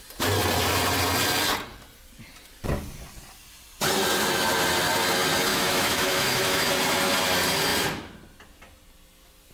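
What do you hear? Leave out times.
A power drill run in several bursts.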